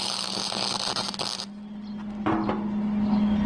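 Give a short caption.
MIG welder arc crackling steadily while welding steel pipe fittings.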